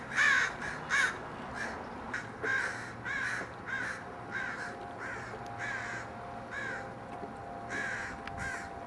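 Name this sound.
crow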